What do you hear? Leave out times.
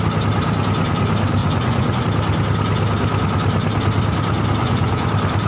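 Wooden fishing boat's engine running steadily: a constant low hum with a thin high whine over it.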